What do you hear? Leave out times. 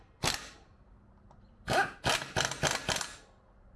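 Pneumatic impact wrench running lug nuts onto an ATV wheel hub.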